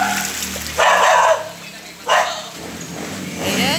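A dog barking three times, the loudest bark about a second in.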